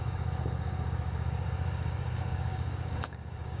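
A wedge striking a golf ball from rough: one sharp click a little over three seconds in. Under it runs a steady low hum like an engine running.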